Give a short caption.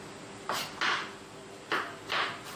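Kitchen knife knocking on a cutting board while slicing ginger: about eight sharp knocks at uneven intervals.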